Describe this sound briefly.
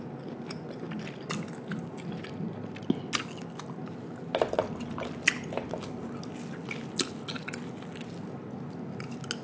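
Close-miked eating sounds: chewing and biting boiled king crab meat, with many short, sharp clicks and cracks at irregular intervals.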